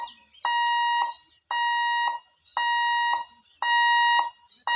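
Level crossing warning hooter sounding a steady, even beep about once a second, each beep a single flat tone lasting just over half a second, signalling that the gate is closed for an approaching train.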